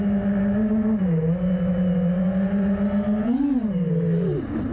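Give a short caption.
FPV freestyle quadcopter's brushless motors and propellers whining.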